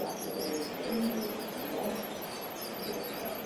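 G-scale model train running on a curve of overhead track, its wheels squeaking and chirping over a steady rolling noise.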